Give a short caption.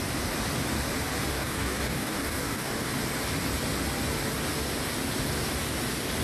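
Waterfall and whitewater rapids rushing.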